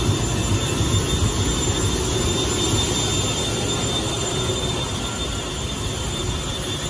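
Steady machinery noise in an industrial building: a broad rumble and hiss with faint high whines running through it.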